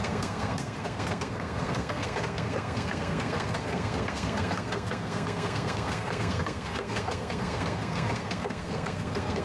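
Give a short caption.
A miniature steam railway train running along the track, heard from a carriage: a steady clatter and rattle, with the wheels clicking over the rail joints all the way through.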